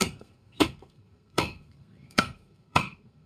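Large curved knife chopping a chicken into pieces on a wooden block: six sharp chops, about one every two-thirds of a second.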